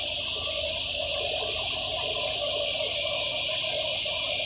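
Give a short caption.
Tractor-powered wheat thresher running while wheat straw is fed into it: a dense, steady high hiss over a fluctuating lower noise.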